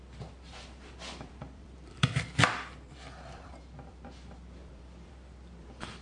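A knife cutting up an apple on a hard surface: scattered sharp cuts and knocks, the two loudest close together a little over one and a half seconds in.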